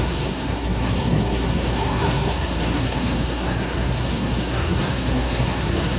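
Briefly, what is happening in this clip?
Steady background hiss with a low rumble, even throughout and with no distinct events.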